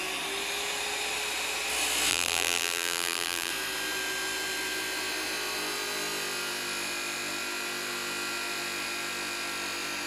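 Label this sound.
cut-off saw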